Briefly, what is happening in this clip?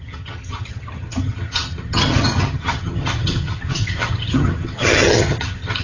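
Two people eating at a low table: metal spoons clicking against ceramic bowls, with chewing and slurping of soup from the spoon.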